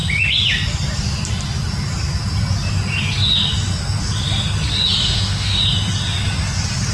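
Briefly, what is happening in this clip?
Small birds chirping in quick, repeated short notes.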